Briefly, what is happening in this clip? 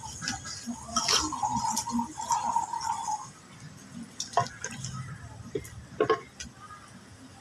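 A few sharp knocks of a wooden spoon and a clay bowl against a clay cooking pot as ingredients are tipped in and stirred.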